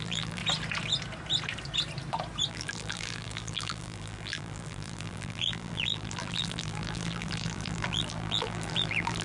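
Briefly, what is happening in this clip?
Ducklings peeping over and over in short, high calls as they swim and dabble in a tub of water, over a low steady hum.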